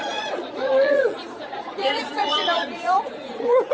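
People's voices chattering and calling out in a large hall, with high, sliding exclamations.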